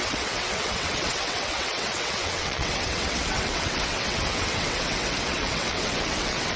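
Heavy rain pouring steadily onto a city street: a dense, even hiss with no letup.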